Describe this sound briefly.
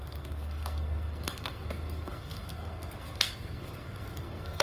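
Razor blade cutting and tearing through a parcel's plastic wrapping and packing tape, with plastic crinkling and sharp irregular clicks and snaps.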